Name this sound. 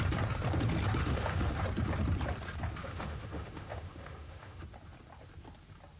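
crying woman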